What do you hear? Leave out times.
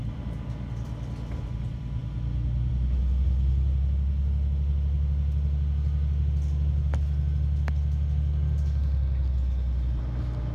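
JR KiHa 120 diesel railcar running along the track, heard from inside the car as a steady low engine rumble.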